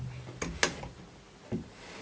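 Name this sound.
mitre saw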